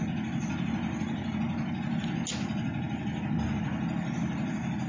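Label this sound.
background hum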